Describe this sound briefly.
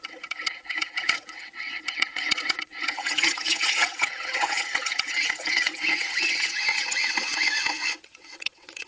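Water rushing over a Spydro underwater fishing camera towed on the line, with a steady hum of several tones and constant small clicks and knocks.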